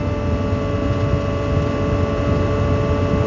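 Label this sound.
excavator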